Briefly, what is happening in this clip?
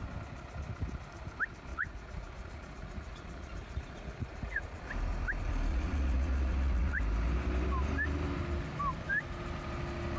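Outdoor ambience: a steady low rumble of road traffic.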